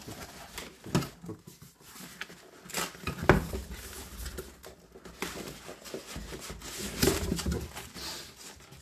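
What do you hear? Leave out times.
Unpacking noise as a cardboard shipping box is opened and a clear plastic tarantula enclosure in its plastic wrap is lifted out: irregular rustling and scraping, with a few louder knocks.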